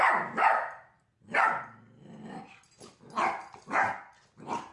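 Bernese mountain dog puppy barking, a string of about seven short barks with brief pauses between them.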